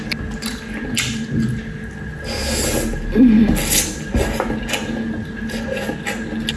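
A person eating instant cup noodles: slurping noodles off a fork, loudest around the middle, with chewing and a few light clicks.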